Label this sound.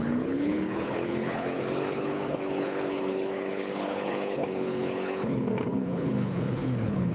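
car engine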